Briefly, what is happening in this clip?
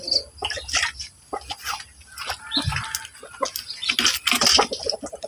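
Water splashing and dripping as a wet cloth is dipped in a steel bowl and squeezed and wiped over a rooster, with soft clucks from the rooster.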